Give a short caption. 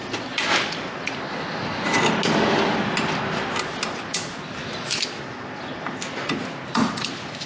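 Metal brake parts and hand tools clinking as rear brake hardware is fitted to an axle: scattered sharp clicks and taps.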